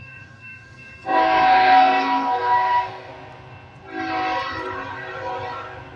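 Diesel locomotive air horn on a CPKC grain train approaching a grade crossing, sounding two long blasts of a chord of several notes, the first the loudest, part of the long-long-short-long crossing signal.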